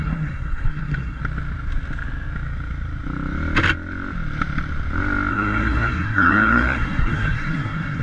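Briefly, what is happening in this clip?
KTM enduro motorcycle engine revving up and down over and over as the bike is ridden over rough trail, with rattle and clatter from the bike.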